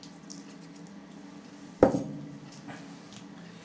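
Seasoning being added to a bowl of sauce: faint ticks of a small glass salt jar being handled, then a single sharp clink of glass on a hard surface about halfway through, ringing briefly.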